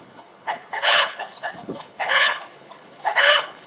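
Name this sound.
chicken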